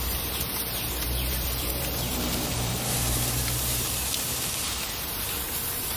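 Chicken sizzling on an open charcoal grill: a steady crackling hiss. A low rumble runs under it for most of the time, and there is one sharp click past the middle.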